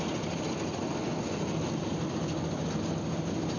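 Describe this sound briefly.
Combine harvester running close by: a steady, loud mechanical noise of engine and machinery with a constant low hum, unchanging throughout.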